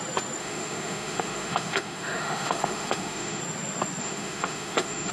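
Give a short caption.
A crinkly dry leaf crackling in a string of sharp clicks as a baby macaque grips and handles it, over a steady high insect drone.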